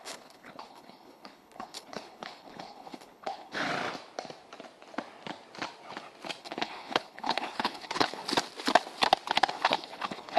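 Hoofbeats of a piebald feathered cob walking on a hard dirt track, a steady run of clip-clops that grows louder as the horse comes near and passes, loudest in the second half. A short rush of noise stands out about three and a half seconds in.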